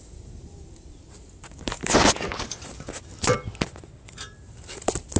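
Handling noise close to the microphone. A loud scraping rustle comes about two seconds in, then a few sharp knocks, as something falls.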